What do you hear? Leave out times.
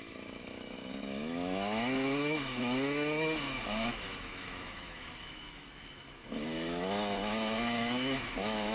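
KTM 150 SX single-cylinder two-stroke dirt bike engine under way, its revs climbing and dropping in a series of throttle pulls and gear changes.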